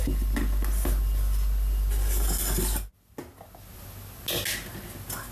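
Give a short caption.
Electric mixer-grinder running, grinding sugar and cornflour into icing sugar, a steady hum with the crystals rattling against the steel jar.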